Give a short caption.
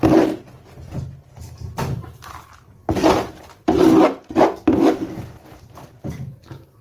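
A plastic scoop scraping and shovelling through a rice-bran and chopped-cabbage chicken feed mix in a plastic tub, in a run of irregular scrapes and rustles.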